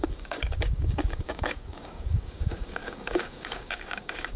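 Scattered clicks and taps of hard plastic parts being handled and fitted together as a metal detector's control box is hooked and bolted onto its handle, with low handling rumbles.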